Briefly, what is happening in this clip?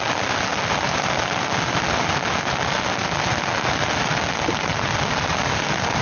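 Steady rain falling in an even, unbroken hiss.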